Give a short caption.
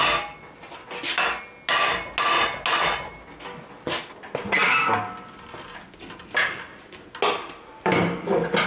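Hand hammer striking a hot metal bar clamped in a bench vise, bending it during hand forging.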